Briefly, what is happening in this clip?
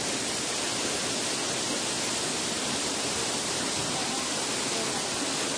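Waterfall and rocky stream rushing: a steady, even hiss of falling and flowing water.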